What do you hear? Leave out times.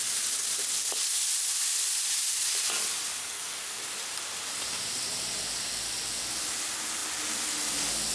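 Pad thai noodles sizzling as they fry in a hot pan, a steady hiss.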